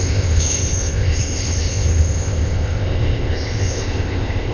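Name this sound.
passenger train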